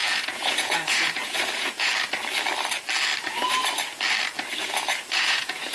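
Tupperware Extra Chef pull-cord mixer worked about once a second: each pull gives a short whirr of the cord and gears as the mixing paddle beats cake batter inside the bowl.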